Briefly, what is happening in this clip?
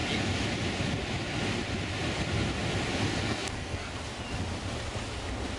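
Surf breaking and washing over a rocky shore, with wind gusting on the microphone.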